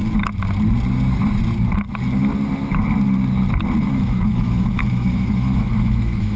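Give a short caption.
Sea-Doo personal watercraft running at speed, the engine's pitch wavering up and down as it rides over chop, with frequent sharp knocks of the hull and spray hitting the water.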